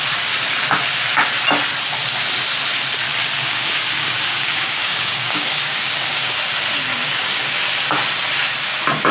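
Shrimp sizzling steadily as they fry in hot oil in a pan, with a few short clicks and knocks, more of them near the end.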